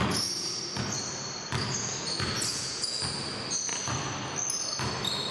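Basketball game play on an indoor court: the ball bouncing at irregular intervals, with many short, high squeaks of shoes on the floor, in an echoing hall.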